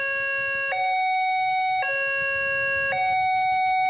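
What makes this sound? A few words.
level crossing alarm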